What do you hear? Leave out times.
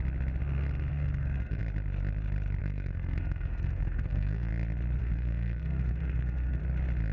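Off-road vehicle's engine and driving noise heard through a camera mounted on its hood, moving along a rough dirt trail.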